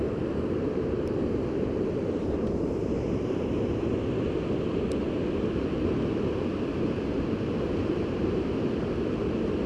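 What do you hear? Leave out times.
Small mountain creek rushing over boulders in close white-water rapids: a loud, steady rush of water.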